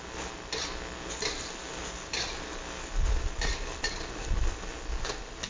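Long metal spatula scraping and knocking against a wok as cabbage is stir-fried, a handful of irregular strokes over a steady sizzle.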